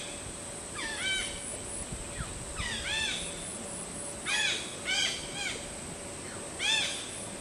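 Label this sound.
crow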